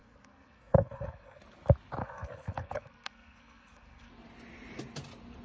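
A handful of short knocks and thumps from handling, the two loudest about a half and one and a half seconds in, with a few lighter taps after them, over a faint steady hum.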